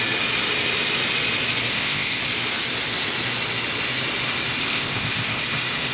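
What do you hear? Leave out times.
Model railroad freight train rolling along the track: a steady rattle of many small cars' wheels on the rails.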